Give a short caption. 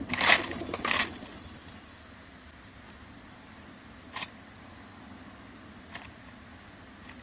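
Dry leaf bedding in a hedgehog house rustling and crackling in short bursts as small animals move about in it.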